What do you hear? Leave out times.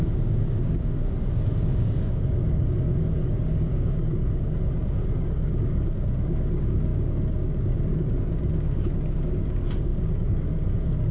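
Harley-Davidson V-twin motorcycle engine idling steadily, heard from the bike itself, with a deep, even idle.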